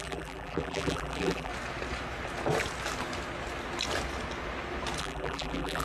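Sheets of dry seasoned laver crinkling and crackling as they are handled and torn over sauced noodles, with a few sharp crackles and some soft wet sounds among them.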